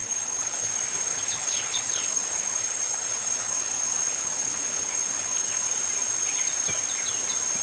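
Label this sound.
insects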